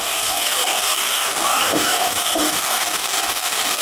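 Ginger-garlic paste sizzling in hot oil in a non-stick pan. The sizzle jumps up right at the start and stays steady, with a spatula stirring and now and then knocking on the pan.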